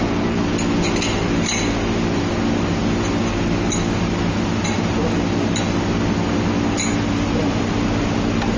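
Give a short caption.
Sharp metallic clinks from a steel bar and loose metal parts on a stripped-down MAN diesel engine under overhaul.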